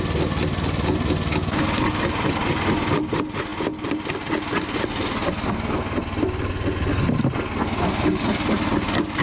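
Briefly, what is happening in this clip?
Homemade jaw crusher running and crushing chunks of concrete: a steady motor drone under rapid, uneven crunching and grinding of concrete between the jaws.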